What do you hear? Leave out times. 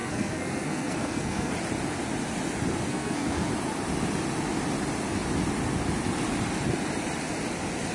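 Small sea waves washing and swirling over rocks in shallow water, a steady rushing with no pauses.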